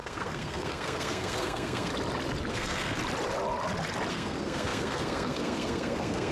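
Fast-flowing river water churning and splashing right at the microphone as a hand reaches into the current to grab a hooked shad.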